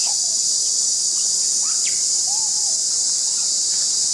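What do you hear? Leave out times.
Steady, unbroken high-pitched drone of an insect chorus in forest, with a few faint short chirping calls scattered through it.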